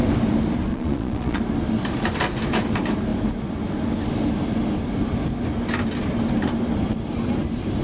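Lisbon tram running along street track, heard from inside the car: a steady motor and running hum, with a cluster of sharp clicks from the wheels on the rails about two to two and a half seconds in and a couple more about five and a half seconds in.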